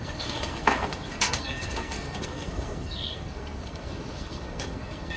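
Pigeons flying close by: a couple of sharp wing flaps about half a second in, then a steady chord of high whistling tones held for a few seconds.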